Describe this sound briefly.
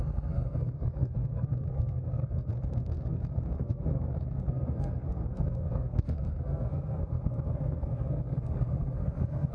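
Steady low rumble of wind buffeting a bike-mounted camera's microphone as a road bicycle is ridden at race speed, with road noise beneath it.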